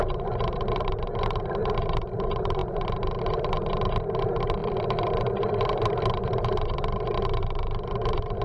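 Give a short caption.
Steady rumble and rattle of a bicycle ride, picked up through a camera in a closed housing on the bike, so it sounds muffled and boomy. The tyres run over asphalt and paving blocks, with many small knocks from bumps in the surface.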